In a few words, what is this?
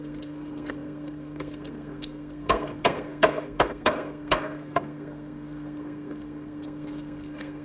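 wood chopping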